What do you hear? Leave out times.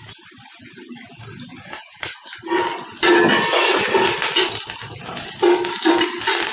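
A perforated steel skimmer scraping and clinking against a stainless steel pot as it stirs sliced onions frying in oil, with a faint sizzle underneath.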